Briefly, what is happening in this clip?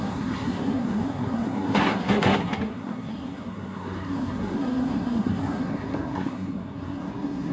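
Hyundai 215 crawler excavator's diesel engine running steadily under load while it digs wet, muddy soil. A few sharp knocks from the bucket and arm stand out.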